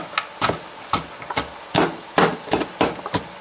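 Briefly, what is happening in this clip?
Chef's knife chopping an onion on a cutting board.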